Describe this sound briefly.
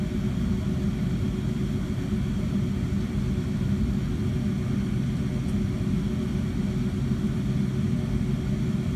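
Steady cabin noise inside a Boeing 757-200 taxiing with its jet engines at idle: an even low rumble with a steady hum.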